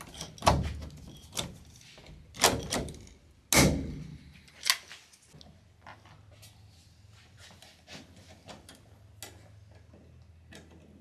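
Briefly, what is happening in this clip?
Metal fittings knocking and clunking as a control rod is fitted to the hinged control-horn bracket on the wing.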